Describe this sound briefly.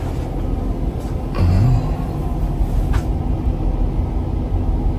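Steady low rumble of a towboat's diesel engines heard from the wheelhouse.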